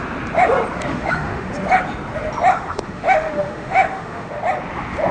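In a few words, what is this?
dog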